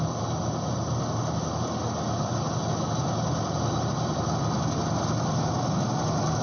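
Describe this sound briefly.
Kartar 4000 combine harvester running while it cuts wheat.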